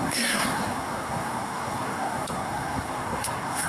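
A short breathy laugh, then steady outdoor background hiss with two sharp clicks about a second apart in the second half.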